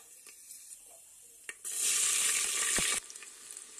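Hot oil sizzling and crackling with spices in a metal pot, with a metal ladle stirring. About one and a half seconds in, the sizzling turns loud for just over a second, then drops off abruptly to a quieter frying.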